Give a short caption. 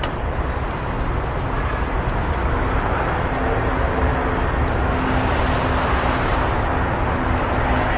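Outdoor evening city ambience.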